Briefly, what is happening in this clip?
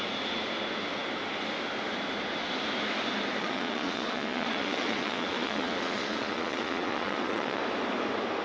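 Boeing 787-8 airliner's GEnx-1B turbofan engines at takeoff thrust through the takeoff roll and lift-off: a steady rush of jet noise that grows gradually louder as the aircraft comes closer.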